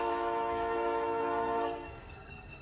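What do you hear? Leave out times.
Ashland Railway locomotive 2023's air horn sounding a chord in a long blast, a short one and another long blast, the warning for a grade crossing.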